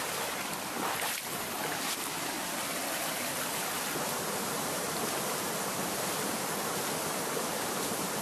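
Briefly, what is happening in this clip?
Shallow rainforest stream running and splashing over granite rocks, a steady rush of water.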